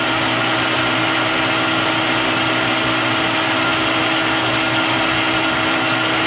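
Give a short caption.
Metal lathe running steadily, turning a ground and polished steel shaft while a carbide-insert tool takes a light ten-thousandths pass.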